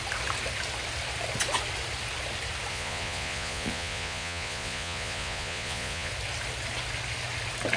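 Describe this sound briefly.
Koi pond water trickling and splashing steadily, with several short splashes scattered through it.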